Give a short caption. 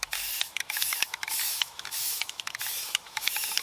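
Aerosol spray paint can spraying a base coat in quick short bursts, repeated steadily.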